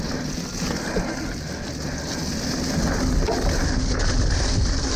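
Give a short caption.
Mountain bike riding over a wet, muddy forest singletrack.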